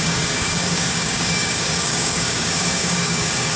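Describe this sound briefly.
Large crankshaft grinding machine running with a Clark TCVC 20 crankshaft turning in it: a steady hissing whir over a low hum, with one thin steady tone.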